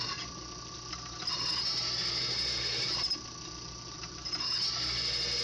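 Drill press running with a steel-cutting twist drill boring into half-inch steel plate. The bit squeals in stretches of about two seconds each time it is fed into the cut, with quieter gaps of the motor alone between.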